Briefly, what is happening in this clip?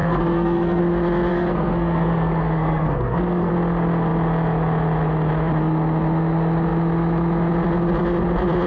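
Motorcycle engine running while riding.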